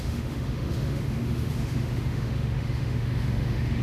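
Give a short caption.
A steady low hum from a running motor.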